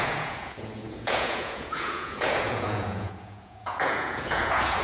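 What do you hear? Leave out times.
Table tennis ball knocking on bats and table.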